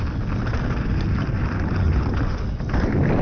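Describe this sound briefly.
Wind rushing over the camera microphone at riding speed, surging louder a few times, over a Transition Sentinel V2 mountain bike's tyres rolling on loose dirt and rock. Short clicks and knocks come from the bike rattling over bumps.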